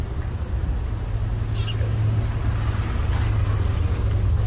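Insects, crickets among them, trilling steadily in a high-pitched drone, over a low steady rumble.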